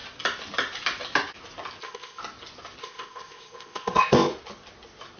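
A spoon stirring in a mixing bowl, clicking and scraping against its sides. About four seconds in there is a louder clatter of dishes being handled.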